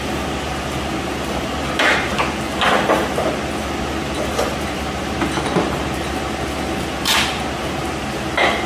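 A handful of sharp metal clinks and clanks from tools and engine hardware being handled in the engine bay, the loudest about one and a half seconds in, over a steady low hum.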